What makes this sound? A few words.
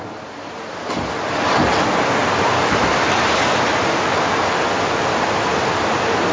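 ambient drone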